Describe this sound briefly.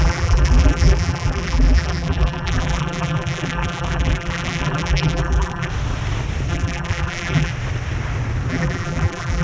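Wind buffeting a GoPro action camera's microphone during a fast ski run, a steady low rumble, with the hiss and scrape of skis sliding over groomed snow.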